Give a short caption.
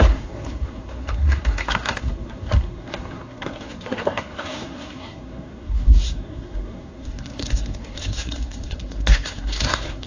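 Hands handling and opening sealed trading-card boxes: a run of cardboard taps, clicks and scraping.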